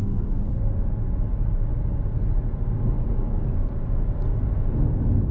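Jeep Compass 2.0 turbodiesel engine pulling hard under full-throttle kickdown, heard from inside the cabin with road and tyre noise, the transmission held in gear in manual mode.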